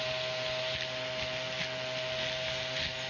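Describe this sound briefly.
Vacuum cleaner running steadily, its motor whining at one constant pitch.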